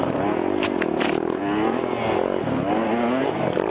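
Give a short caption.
2015 KTM 200 XC-W's single-cylinder two-stroke engine revving up and down as it is ridden hard off-road, its pitch constantly rising and falling through throttle changes and gear shifts, with occasional knocks from the bike.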